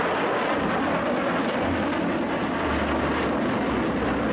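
Jet aircraft flying past overhead: a loud, steady rushing engine noise.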